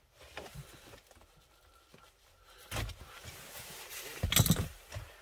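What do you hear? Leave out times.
Plastic centre-console trim being pried loose by hand around a manual gear lever.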